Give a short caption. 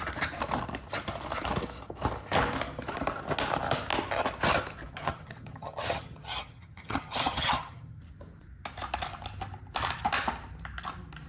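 A toy fuel truck's cardboard-and-plastic window box being opened and its insert pulled apart by hand: irregular clicks, knocks and rustling of packaging.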